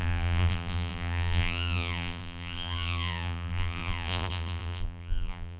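Newborn kittens mewing: short, thin, high-pitched mews that rise and fall in pitch, about one a second, the last one fainter.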